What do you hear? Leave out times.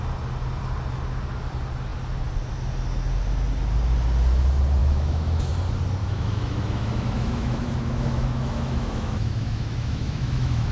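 Diesel semi truck pulling a trailer, working up through its gears: the engine pitch climbs and drops several times. Wind runs on the microphone underneath.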